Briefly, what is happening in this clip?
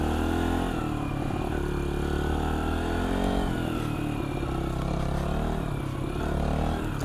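AJS JSM 125 dirt bike's single-cylinder four-stroke engine running as it is ridden, its note rising and falling with the throttle.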